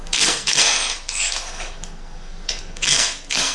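Cordless impact driver run in a series of short bursts, loosening the oil pan bolts on a flathead Ford V8.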